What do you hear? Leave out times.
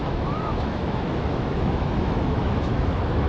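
Steady outdoor ambience: wind buffeting the microphone as a low rumble over the wash of breaking surf, with faint distant voices.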